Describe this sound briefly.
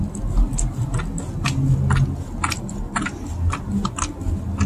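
Maltese dog licking and smacking peanut butter.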